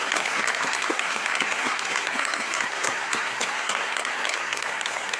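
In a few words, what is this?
applause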